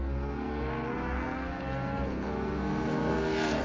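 Motorcycle engines accelerating along a road, their pitch climbing and dipping at a gear change about halfway through. Near the end one bike passes close with a rush and a falling pitch.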